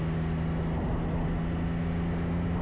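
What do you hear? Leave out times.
Motorcycle engine running under way, with wind and road rush over the bike.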